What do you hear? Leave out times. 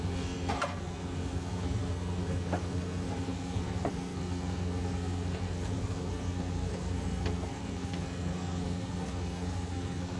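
A steady mechanical hum, like a kitchen fan or appliance motor, with a few light clacks of a wooden spatula against a pan of simmering vegetables as they are stirred.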